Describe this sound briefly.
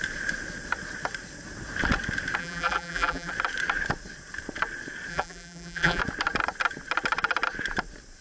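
Mountain bike rolling fast down a dirt forest trail, heard from a camera on the handlebars: a steady whirring hiss from the moving bike, broken by repeated bursts of rattling and clatter as the bike jolts over bumps and roots.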